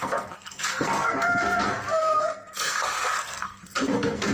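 Water splashing and sloshing in a steel basin as fish pieces are rinsed clean.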